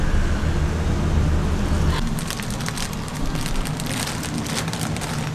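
A low rumble, then from about two seconds in, irregular crackling of a plastic bag as a gloved hand handles a stack of flour tortillas.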